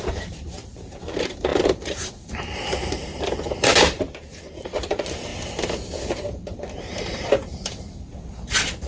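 Plastic housing of an Optoma HD20 projector being handled and pried open at its seam: scraping and rustling of the case, with a sharp snap about four seconds in and a smaller click near the end.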